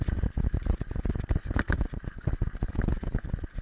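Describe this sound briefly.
Mountain bike ride over a loose gravel road: a continuous rough rumble from the tyres on the stones and wind on the microphone, with frequent rattles and knocks as the bike jolts over the bumps.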